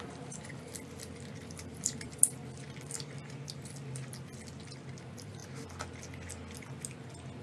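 Close-miked eating of saucy instant noodles: wet chewing and mouth clicks, with scattered sharp clicks and one louder click about two and a half seconds in, over a steady low hum.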